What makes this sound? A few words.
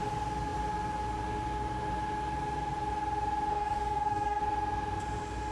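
street traffic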